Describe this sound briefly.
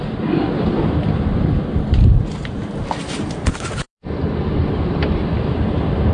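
Handling noise from gloved hands working a GFCI/AFCI circuit breaker and its wires: scattered clicks, taps and rustles of plastic and metal.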